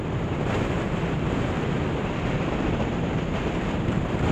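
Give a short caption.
Loud wind noise rushing over the microphone of a camera mounted on a riding motorcycle, with the Honda CB500's parallel-twin engine running steadily underneath.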